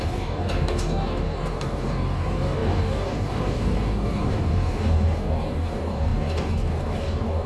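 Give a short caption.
Inside a Scania N230UD Enviro400 double-decker bus on the move: the five-cylinder diesel engine runs with road and tyre noise.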